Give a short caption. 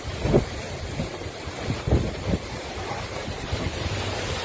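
Rushing floodwater with wind buffeting the microphone.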